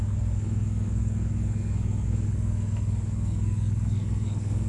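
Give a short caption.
Steady low machine hum that does not change.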